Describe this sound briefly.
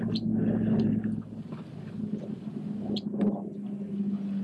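Audio of a video of a river whirlpool played in the room.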